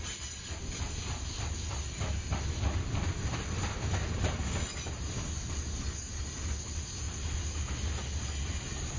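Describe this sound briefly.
Loaded freight train of covered grain hopper cars rolling past.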